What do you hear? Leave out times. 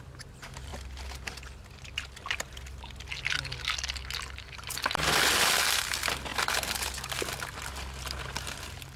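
Water and mud sloshing and splashing.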